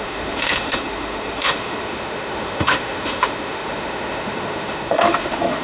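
Wooden poles knocking against stone and against each other as they are lifted and moved: a handful of sharp, unevenly spaced knocks, the loudest about half a second in and near the end, over a faint steady hiss.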